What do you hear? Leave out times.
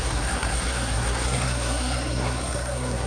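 Large diesel engine of heavy earth-moving machinery running under working load.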